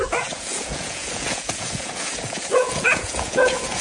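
Footsteps in rubber boots along a wet, grassy path, with grass and leaves rustling against the legs. Three short, high calls from an animal come about three seconds in.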